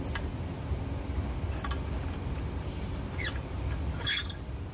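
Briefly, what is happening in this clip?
A hand-levered steel tool working a kepayang (pangi) seed.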